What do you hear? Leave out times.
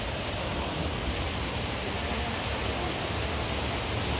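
Steady rushing hiss of falling water from the Cloud Forest dome's indoor waterfall, even and unbroken.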